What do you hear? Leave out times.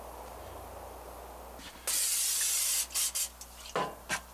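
Aerosol cooking-oil spray hissing into a frying pan.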